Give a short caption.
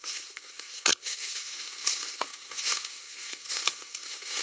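Footsteps crunching through dry fallen leaf litter, in irregular steps.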